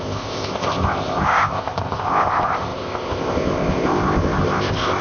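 Wind buffeting the microphone over surf washing against a rocky shore: a steady, noisy roar, heaviest in the low end, with a few faint clicks.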